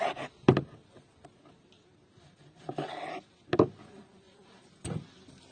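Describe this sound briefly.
Kitchen knife sawing through raw offal on a wooden cutting board.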